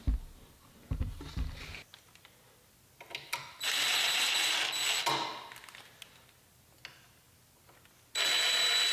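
Cordless power screwdriver running twice, for about a second and a half and then about a second, unscrewing fasteners on a scooter's frame, after a few low knocks early on.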